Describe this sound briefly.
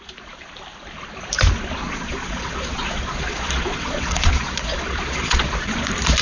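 Stream trickling steadily.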